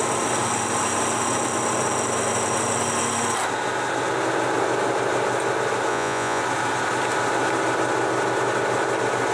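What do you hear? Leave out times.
Electric drill running steadily under load, its freshly sharpened HSS twist bit cutting into a metal block held in a vise.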